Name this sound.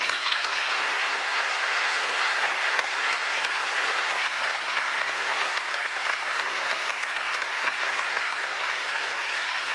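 applause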